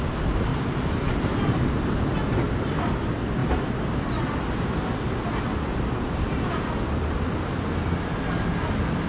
野銀部落, Ponso no Tao - Traditional Aboriginal tribe
In the side of the road, Traditional Aboriginal tribe, Traffic Sound
Zoom H2n MS +XY